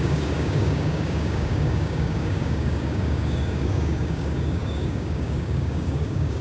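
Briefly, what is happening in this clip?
Diesel-electric express train hauled by an Alsthom locomotive pulling out of the station.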